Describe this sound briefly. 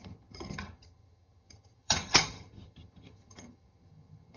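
Hands tying cotton string around a ball of dough on a wooden board: soft tugging and rustling handling noises.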